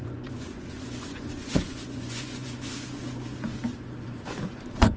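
A boat's motor humming steadily, cutting off a little past four seconds in. Scattered knocks on the boat come over it, the loudest a sharp double knock about five seconds in.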